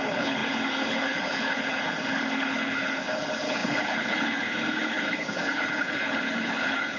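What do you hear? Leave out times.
A 2-8-0 steam locomotive turning on a turntable: a steady mechanical whir with hiss from the standing engine, holding one level throughout.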